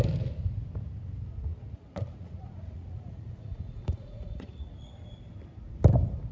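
Football being kicked and struck: a hard knock about a third of half a second in as a just-taken shot lands, lighter single touches around one and a half and three and a half seconds in, then a hard shot about five and a half seconds in followed by a quick run of knocks near the end.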